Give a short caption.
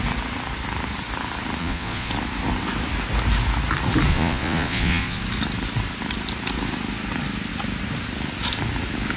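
Kitten purring steadily while it is brushed.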